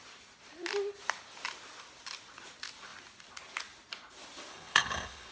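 Kitchen shears snipping through the hard shell of a cooked Alaskan king crab leg: a run of sharp snips and cracks, the loudest about four and a half seconds in.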